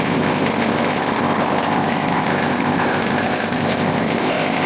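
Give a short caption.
OS FS-120 Surpass III four-stroke glow engine, fitted with new bearings, running steadily in an RC model aeroplane.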